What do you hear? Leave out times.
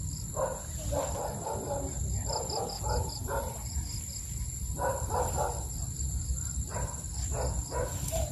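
Insects buzzing high and steady with a pulsing chirp, corn leaves rustling and crackling as they are brushed past, and chickens calling.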